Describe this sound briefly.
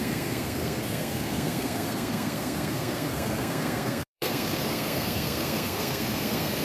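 Steady rush of a waterfall and river water.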